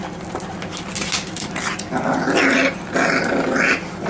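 Dogs growling in rough play: a few short growls start about two seconds in, after some light clicks and taps.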